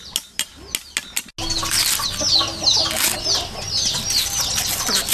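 Six sharp chops of a knife cutting through lemongrass stalks onto a wooden chopping block in the first second and a half. Then chickens chirping and clucking repeatedly in the background.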